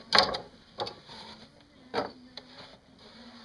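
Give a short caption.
Kitchen knife chopping onto a cutting board.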